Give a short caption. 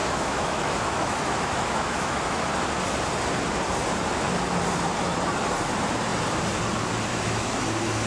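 Steady, loud wash of ambient noise on a covered railway station platform.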